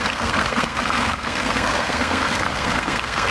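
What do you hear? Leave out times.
Shallow stream water pouring over a rock lip and splashing into a foamy pool among stones: a steady rush of running water.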